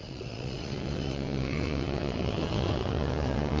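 A low, steady engine hum that swells over the first second or two and then holds steady, from a motor vehicle or aircraft running nearby.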